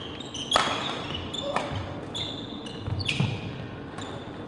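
Badminton rally: sharp racket strikes on the shuttlecock about once a second, with sneakers squeaking on the gym floor between them.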